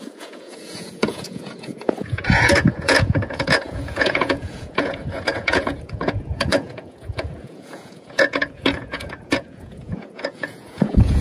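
Irregular clicks and light knocks in quick clusters, like objects being handled, with a low rumbling noise starting near the end.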